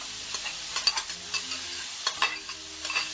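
Italian sausage sizzling in a stainless steel skillet as chopped peppers, onion and mushrooms are scraped in from a bowl with a slotted metal spatula. A steady hiss runs underneath many sharp clicks and scrapes of the spatula against the bowl and the pan.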